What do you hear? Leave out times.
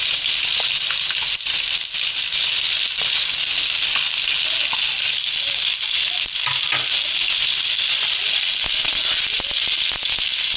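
Garlic, onion and leek sizzling in hot oil in a wok, with a metal spatula scraping and clicking against the pan as they are stir-fried.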